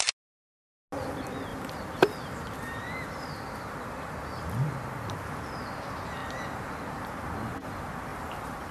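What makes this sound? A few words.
frog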